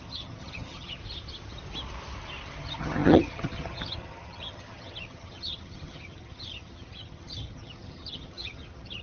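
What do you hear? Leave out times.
Small birds chirping over and over in short, high notes.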